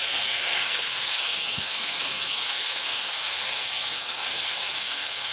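Chopped tomatoes and shallots sizzling in hot oil in a steel pot as they are stirred with a spatula: a steady, even hiss.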